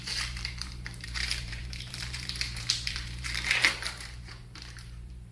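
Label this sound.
rustling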